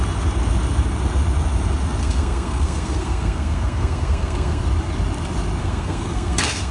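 Steady low rumble of roadside traffic, with one sharp click about six and a half seconds in.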